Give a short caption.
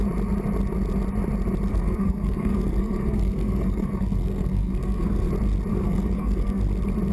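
Wind and road rumble on a handlebar-mounted camera of a road bike riding at race speed in a pack: a loud, steady low rumble that stays constant throughout.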